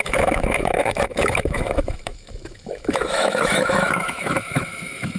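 Water sloshing and splashing around a camera in a waterproof housing as it dips at the sea surface, with frequent sharp knocks and clicks.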